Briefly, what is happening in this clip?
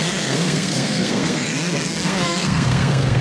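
Enduro dirt bike engines running and revving as riders pass.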